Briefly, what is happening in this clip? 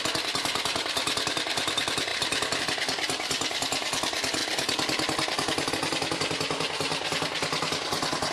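1913 Shaw motorbike's single-cylinder, air-cooled engine running steadily, its exhaust a fast, even string of pops.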